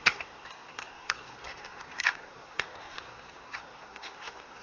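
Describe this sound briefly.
Small cardboard cosmetic boxes and a plastic lip-gloss tube being handled: irregular clicks, taps and light rustles.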